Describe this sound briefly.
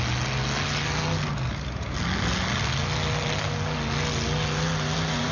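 Several demolition derby cars' engines running and revving hard at once, their pitch repeatedly rising and falling over a steady engine noise.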